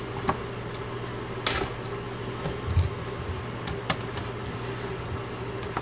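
Steady hum of a Salton food dehydrator's fan running, with scattered light taps and clicks as raw potato slices are laid onto a plastic dehydrator tray.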